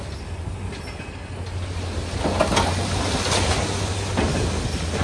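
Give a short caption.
Heavy diesel earth-moving machinery running under load.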